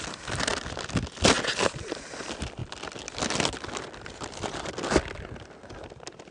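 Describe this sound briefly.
Clear plastic wrapping and brown packing paper crinkling and rustling in irregular bursts as a grill stand and grate are unpacked by hand, with a couple of sharp knocks.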